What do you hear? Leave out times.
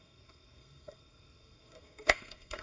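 Polycarbonate lightbar dome being worked loose from its aluminum base: a few faint clicks.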